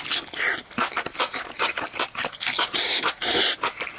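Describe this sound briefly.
Close-miked eating of enoki mushrooms in spicy sauce: the strands are drawn into the mouth and chewed, giving many rapid clicks throughout.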